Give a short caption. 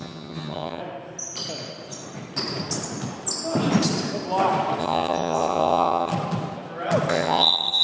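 Players' voices and chatter on a gym basketball court, with rubber sneaker soles squeaking on the hardwood floor and many sharp slaps and thuds.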